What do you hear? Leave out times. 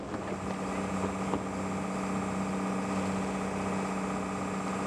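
Boat engine running steadily.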